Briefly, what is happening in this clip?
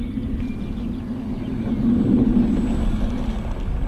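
Electric radio-controlled model aircraft's motor and propeller making a steady drone that swells and fades as the plane passes, with heavy wind rumble on the microphone.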